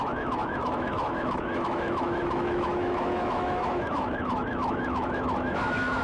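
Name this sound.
police siren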